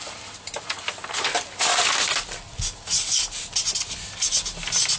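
Marker pen writing on brown paper: a run of short, irregular scratchy strokes, with the paper rubbing under the hand.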